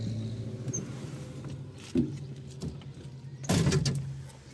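Car engine idling with a steady low hum, a small knock about two seconds in, then a car door slamming shut a little before four seconds in.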